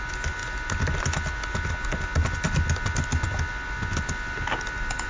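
Computer keyboard typing: faint, irregular key clicks, several a second.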